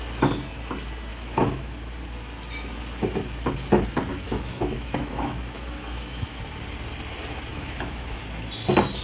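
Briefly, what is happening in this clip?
Marinated chicken pieces frying in a nonstick pan with a steady sizzle.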